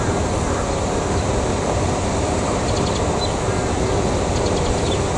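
Steady outdoor background noise, a low rumble with a hiss over it and a few faint high chirps.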